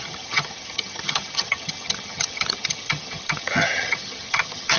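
Irregular sharp plastic clicks and rattles of fingers working the battery saver relay loose in a 1997 Ford F-150's under-dash fuse panel, with a louder clatter about four and a half seconds in.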